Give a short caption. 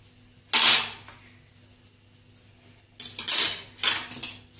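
An icing spatula scraping and clinking against a dish as buttercream is spread on a cake layer.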